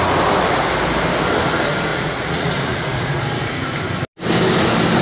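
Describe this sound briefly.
Steady background rumble and hiss, with no distinct handling sounds.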